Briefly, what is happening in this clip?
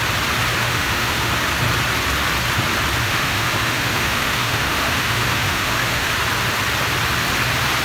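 Small waterfall splashing over rocks into a pond.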